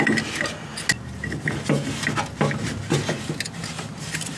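Scattered metallic clicks and clinks of Vise-Grip locking pliers being set on a lawn tractor's variable speed pulley to hold it, with one sharp clank about a second in.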